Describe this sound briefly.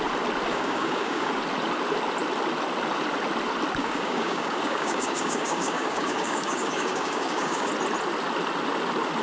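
Shallow rocky creek running steadily over stones, a continuous rush and babble of water through the riffles.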